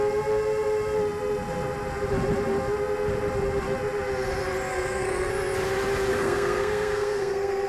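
A drone's propellers and electric motors whining loudly and steadily, heard close up from the drone's own camera. The pitch wavers slightly, then rises about seven and a half seconds in as the motors speed up.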